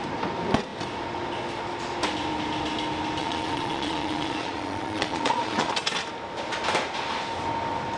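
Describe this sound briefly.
Metal cake pans clanking as they are handled, a few sharp knocks.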